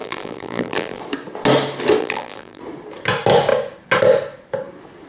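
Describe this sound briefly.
Cardboard packaging insert rustling and knocking as a plastic GoPro Wi-Fi Remote is worked loose from it.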